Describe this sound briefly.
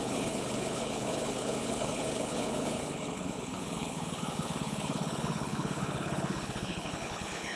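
Portable bandsaw mill running on its gas engine, its band blade sawing through a black walnut round.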